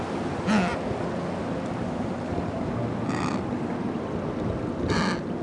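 Penguin giving three short calls, about half a second in, midway and near the end, over steady surf noise.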